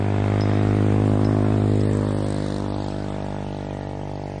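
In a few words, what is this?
engine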